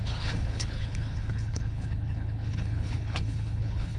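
Old Mercedes-Benz car being driven, heard from inside the cabin: a steady low engine and road drone. A few sharp clicks sound over it, about one second apart.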